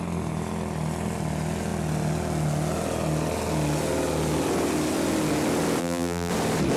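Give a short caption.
Scania 164-480 pulling truck's V8 diesel engine running flat out under load as it drags a weight-transfer sled down a clay track, its pitch wavering. It grows louder as the truck comes close.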